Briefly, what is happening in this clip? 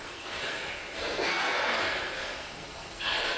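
A man breathing hard with exertion during a set of bar dips.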